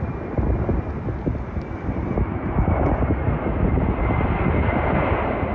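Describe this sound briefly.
Jet airliners with landing gear down passing low overhead on approach to land: a steady jet engine roar.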